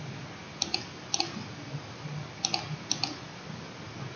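Computer mouse clicking faintly: several short clicks, mostly in quick pairs, spaced irregularly through a quiet room tone.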